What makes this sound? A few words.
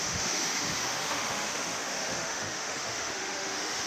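siren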